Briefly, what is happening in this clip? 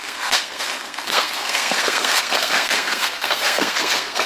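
Bubble wrap crinkling and crackling as a package wrapped in it is handled, with several sharp snaps among the rustle.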